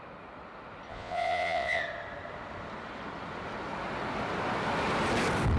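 Steam locomotive No. 35028, a Merchant Navy class Pacific, sounds a short whistle of under a second, about one and a half seconds in. Its running noise then swells steadily as it approaches at speed, with a sudden loud rush near the end as it passes close under the camera.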